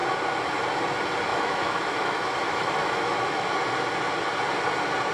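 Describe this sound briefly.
Hand-held gas torch burning with a steady hiss, its flame played on a snowblower's drive pulley hub to heat a seized set screw loose.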